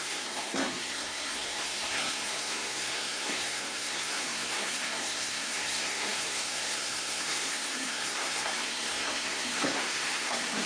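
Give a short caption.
Chicken and sliced bamboo shoots with onion sizzling steadily in a frying pan while being stir-fried, with a few sharp knocks and scrapes of the stirring utensil against the pan.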